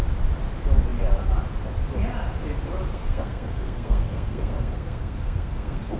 Jacksons Ln, Scarborough, UK - olivers mount road racing 2021 ...
bob smith spring cup ... olympus LS 14 integral mics ... running in sort of sync with the other recordings ... starts with 600cc group B and continues until twins group B practices ... an extended time edited recording ...
22 May 2021, ~10:00